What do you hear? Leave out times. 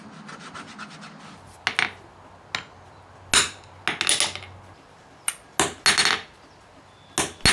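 Leather-working sounds.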